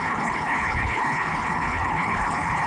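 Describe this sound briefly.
A huge flock of snow geese calling all at once: a dense, steady din of countless overlapping honks.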